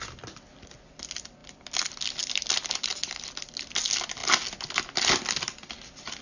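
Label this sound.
plastic wrapper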